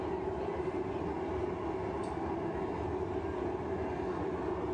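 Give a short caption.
Gas-fired glassblowing furnace burners running with a steady, unbroken drone. A few faint light clicks come through it now and then.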